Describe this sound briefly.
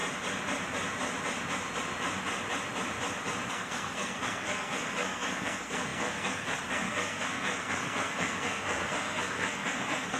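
Cab noise of a K-36 narrow-gauge 2-8-2 steam locomotive working upgrade with a heavy train: a steady rush of steam hiss and running noise.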